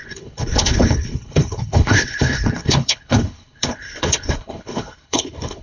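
Plastic door-handle parts being worked into a car door by hand: irregular clicks and knocks, the sharpest about three seconds in, with a few short squeaky rubs of plastic on plastic.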